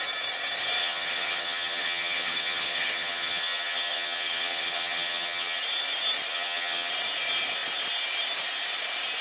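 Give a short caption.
Evolution R255SMS sliding mitre saw, its multi-material blade cutting through 3 mm steel angle: a steady, high-pitched metal-cutting whine with a hissing edge.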